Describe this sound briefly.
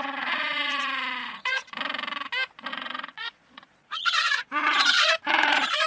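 African penguins braying: runs of short honking notes and longer drawn-out calls, repeated over and over.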